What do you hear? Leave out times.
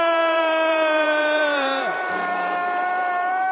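A man's long, drawn-out announcer's call of the boxer's name, held on one high note.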